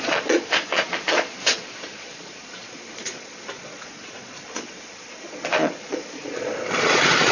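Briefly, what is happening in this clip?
Model railway train running on the layout's track: a small electric motor whirring with wheels clicking over rail joints.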